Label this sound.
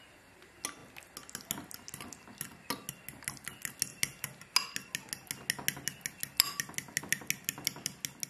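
spoon and bowl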